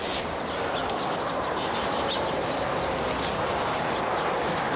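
Mulberry tree branches and leaves rustling steadily as fruit is picked, with a sharp snap just after the start and another near the end.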